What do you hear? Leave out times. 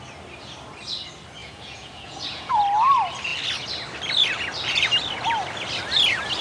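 Birds calling.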